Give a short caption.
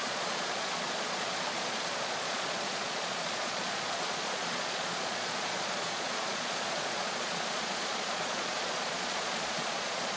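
Mountain river pouring down a small waterfall over rocks into a pool: a steady rush and splash of falling water.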